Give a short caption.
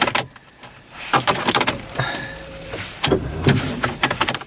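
Ignition keys clicking and jangling at the steering column.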